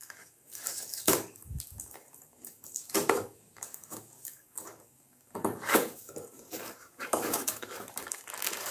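Cardboard box being torn open along its pull-tab tear strip: a few short tearing rips, then denser rustling of cardboard and packaging near the end as the box end is opened.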